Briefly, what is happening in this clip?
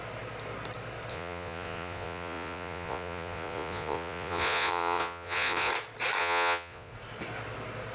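A 12-volt cordless drill/driver driving screws back into a turntable's chassis.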